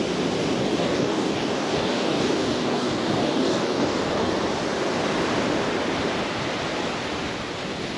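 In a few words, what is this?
ocean waves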